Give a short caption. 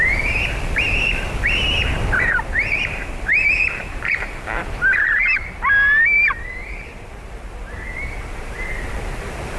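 Young eagle calling.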